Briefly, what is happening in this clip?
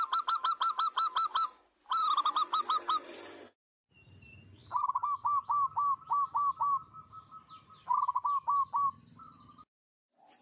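Zebra doves (perkutut) singing: phrases of rapid, short, evenly spaced coo notes, one phrase ending in a held note. The phrases are separate recordings joined with sudden cuts.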